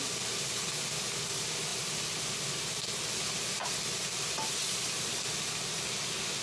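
Garlic and onions sautéing in oil in a frying pan, a steady sizzle, while a spatula stirs them. A few sharp clicks of the spatula against the pan, the loudest about three and a half seconds in.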